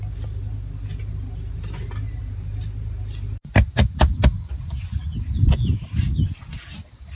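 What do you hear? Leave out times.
Insects chirring steadily in a high-pitched chorus.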